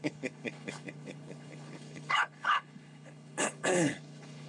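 Small dog yapping: a quick run of short little yaps in the first second, then a few sharper yips about half a second apart, the last one longer.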